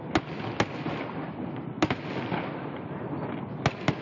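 Aerial fireworks shells bursting: five sharp bangs, the last two close together near the end, over a constant noisy background from the show.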